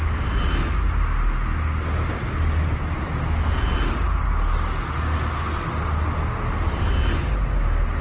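A loud, dense drone from an experimental sound composition: a heavy low throb that swells and dips about once a second under a steady band of hiss. A cluster of crackling glitch clicks comes in near the end.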